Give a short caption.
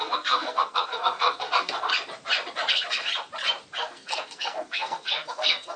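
Chukar partridges calling: a fast, unbroken run of short repeated notes.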